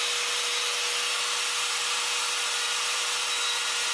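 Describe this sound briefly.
Electric die grinder running at a steady high whine with a Saburrtooth flame burr grinding into poplar to carve out an eyelid.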